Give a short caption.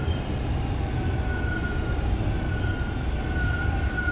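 Interior of a T1 subway car running at speed through the tunnel: a steady low rumble of wheels on track, with high-pitched squeals that come and go and a few clacks over rail joints.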